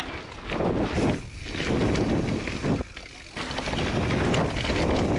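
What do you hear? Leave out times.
Mountain bike descending a dusty dirt trail: tyres rumbling over dirt, stones and dry leaves, mixed with wind buffeting the chest-mounted camera's microphone and the odd sharp knock from the bike.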